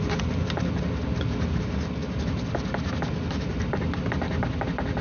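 China marker scratching across paper in many quick, short hatching strokes, an irregular run of light scratchy ticks.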